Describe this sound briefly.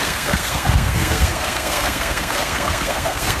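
Wind buffeting the microphone.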